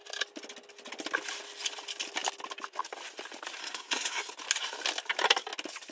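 Cardboard shipping box being lifted off and handled, with rustling of paper-wrapped packing blocks and many short crinkles and clicks, along with light pattering taps on a hardwood floor.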